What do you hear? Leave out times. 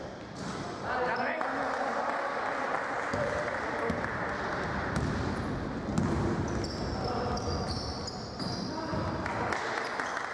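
Basketball game on a hardwood gym court: the ball bouncing, sneakers squeaking in short high chirps, and players' voices calling out across the hall.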